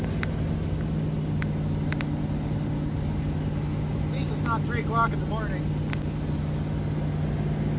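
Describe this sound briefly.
Steady in-cab drone of a vehicle's engine and tyres at highway speed.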